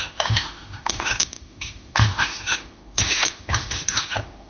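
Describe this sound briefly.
Homemade slime clicking and popping as fingers press, squeeze and stretch it.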